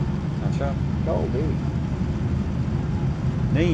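A steady low rumble like an idling engine, with faint voices in the background. A louder call sounds near the end.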